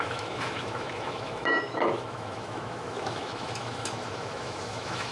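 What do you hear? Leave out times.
Kitchen sounds.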